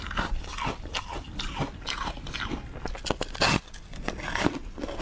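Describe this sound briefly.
A thick disc of ice bitten and crunched between the teeth close to the microphone: a continuous run of sharp cracking crunches as it is chewed, with a few louder snaps of fresh bites.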